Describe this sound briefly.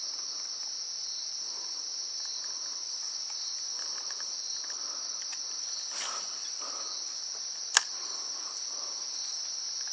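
A steady high-pitched insect chorus drones without a break.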